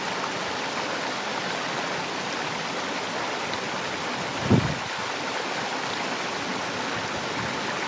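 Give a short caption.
Steady rush of flowing water.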